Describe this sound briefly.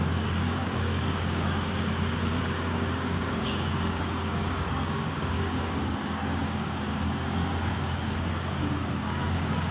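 Steady city traffic noise with a constant low engine hum and no sudden events.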